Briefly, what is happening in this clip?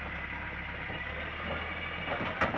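Forklift engine running at low speed as it tows a train of flat platforms.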